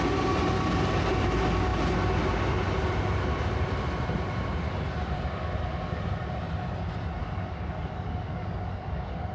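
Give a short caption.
Six GE diesel-electric locomotives (BNSF ES44C4s, Dash 9-44CWs and an ET44C4) running light with no cars, passing close by: engines rumbling, with a steady whine over the rumble and the sound of wheels on rail.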